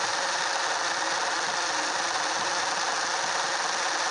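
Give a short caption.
Small DC gear motor of a homemade remote-control cardboard truck running steadily, spinning its wheel.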